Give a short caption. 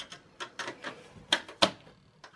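Irregular clicks and metallic taps of a screwdriver and screws against a desktop computer's steel case and motherboard as the motherboard screws are driven in, with quieter stretches between the louder clicks.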